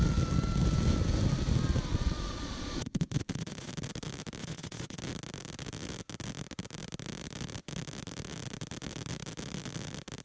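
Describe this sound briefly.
Winda 'Lighthouse' firework fountain burning, a loud continuous hiss of spraying sparks.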